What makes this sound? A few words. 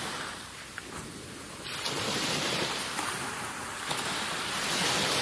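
wind and waves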